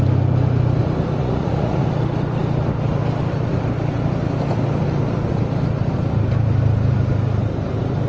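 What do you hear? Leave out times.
Motorcycle engine running at a cruise, its note swelling a few times with the throttle, with wind rushing over the microphone.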